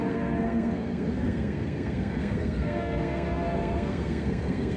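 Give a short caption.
Union Pacific freight locomotive air horn blowing a chord in long blasts: long, long, short, long, the grade-crossing signal.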